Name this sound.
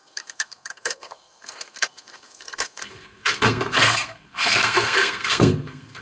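metal case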